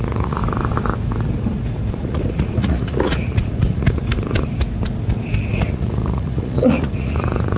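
A tabby cat purring steadily right against the microphone, with a few clicks and rustles of fur and clothing about three to four seconds in and a brief vocal sound near seven seconds.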